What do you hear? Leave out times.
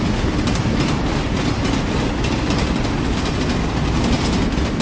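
A steady, heavy rolling rumble with a fast clattering rattle, the sound of a large vehicle on the move.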